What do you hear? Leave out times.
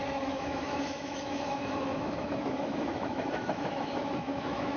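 BNSF diesel freight train sounding its chime air horn in long blasts as it nears a grade crossing.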